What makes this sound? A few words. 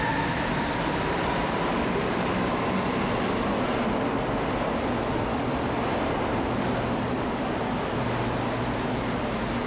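subway train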